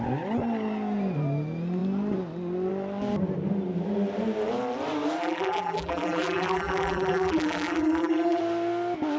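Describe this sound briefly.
Rally cars at full attack on a tarmac stage, one after another, including a Renault Clio and a Porsche 911 (997) GT3. The engines rev hard, rising through the gears and dropping on lift-off and downshifts, with tyre squeal at times.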